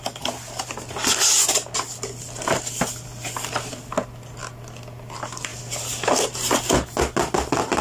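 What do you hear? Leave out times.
Clear plastic blister packaging on a toy hair-styling set crinkling and crackling as hands handle it, in several spells of dense crackle with quieter moments between.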